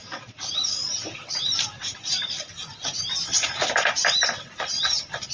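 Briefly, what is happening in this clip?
Kitchen knife knocking and scraping on a round wooden chopping block while small papuyu (climbing perch) are cleaned.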